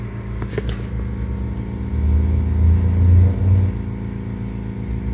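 A low rumble swells about two seconds in and fades after a couple of seconds, over a steady low hum, with a faint click early on and a sharper click near the end.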